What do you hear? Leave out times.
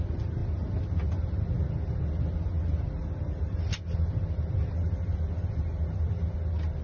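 Cockpit noise of an Airbus A220 rolling out on the runway after landing: a deep, steady rumble from the aircraft running along the runway.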